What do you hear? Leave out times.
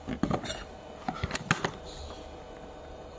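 Metal fork and spoon clinking and scraping on a ceramic plate while eating, as scattered sharp clicks.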